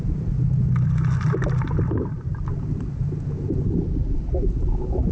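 Underwater audio from a swimming camera: a steady, muffled low rumble of water moving against the camera housing. Gurgling bubbles come in about a second in and fade out by about two seconds.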